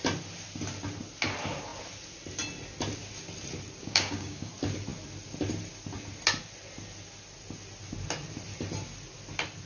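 Metal slotted spoon knocking and scraping against an iron kadai as fritters are turned in hot oil, about ten irregular clicks spread over several seconds, with the oil sizzling steadily underneath.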